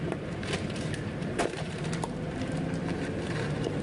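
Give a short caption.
A chef's knife cutting a zucchini into rounds on a plastic cutting board.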